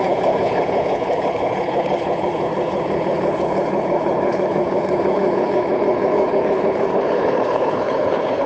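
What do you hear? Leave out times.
Simulated diesel truck engine from the sound modules of radio-controlled model trucks, running steadily with a fine rhythmic beat.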